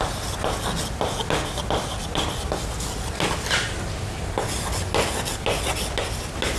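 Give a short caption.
Chalk writing on a blackboard.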